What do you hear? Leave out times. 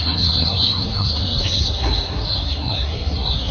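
Chickens clucking.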